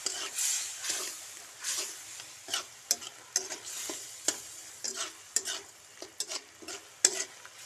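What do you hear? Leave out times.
Shrimp and tomatoes in sauce simmering in a wok, a steady bubbling hiss.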